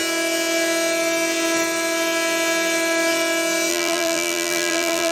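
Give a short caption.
Prepared, amplified hurdy-gurdy sounding a steady, unchanging drone rich in overtones, with a hiss of noise on top.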